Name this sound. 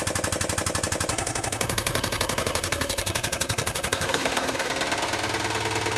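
air jack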